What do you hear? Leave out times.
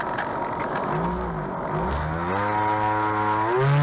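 Bixler 2 RC glider's electric motor and propeller whining, heard from a camera on board the plane.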